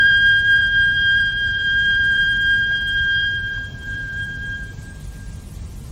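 A single high orchestral note left ringing alone at the close of a slow movement, fading away slowly over about five seconds, over the faint low hum of an old radio recording.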